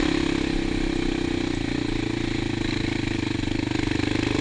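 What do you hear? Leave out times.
Single-cylinder dual-sport motorcycle engine running while ridden, its pitch rising and falling with the throttle.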